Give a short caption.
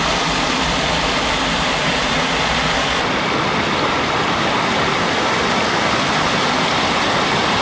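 Water rushing and pouring over the limestone ledges of a cascading waterfall, close by and loud.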